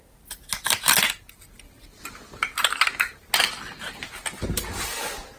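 Small steel tool shanks and a clear plastic case being handled: clusters of sharp clicks and light clinks about half a second in and again around two and a half seconds in, then a brief rustle near the end.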